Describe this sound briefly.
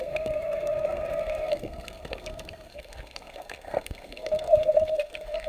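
Water moving and bubbling around the camera while snorkeling, with scattered clicks and a steady hum that fades in and out.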